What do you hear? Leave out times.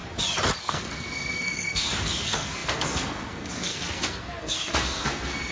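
3D EPS panel wire-mesh welding machine running through its production cycle.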